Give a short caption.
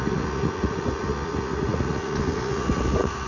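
R-410A condensing unit's compressor running with a steady hum, its condenser fan off: the fan cycle switch holds the fan off in low ambient temperature while head pressure builds. Wind buffets the microphone in uneven gusts.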